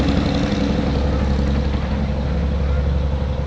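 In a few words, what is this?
vehicle engine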